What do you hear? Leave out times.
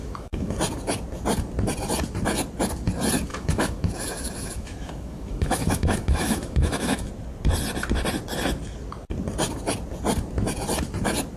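Ballpoint pen scratching across paper in quick drawing strokes, coming in runs with brief pauses between them.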